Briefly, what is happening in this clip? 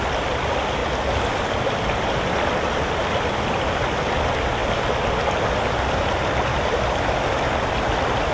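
Steady rushing of water over a shallow stream rapid.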